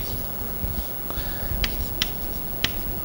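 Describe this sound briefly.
Chalk writing on a chalkboard: a run of faint, sharp, irregular taps and clicks as the chalk strikes and moves over the board.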